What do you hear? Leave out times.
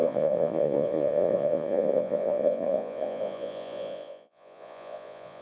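Scuba diver breathing through a regulator, heard underwater.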